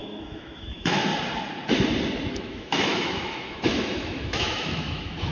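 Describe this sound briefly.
Badminton rackets hitting a shuttlecock in a rally.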